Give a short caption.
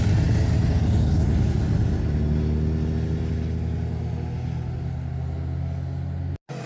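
Sport motorcycle engines accelerating out of a hairpin bend, the pitch climbing through the gears.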